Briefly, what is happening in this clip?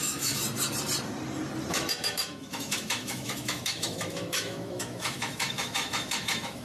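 Metal putty knife scraping and clicking on a steel sheet in quick repeated strokes while body filler is worked, with short pauses between runs.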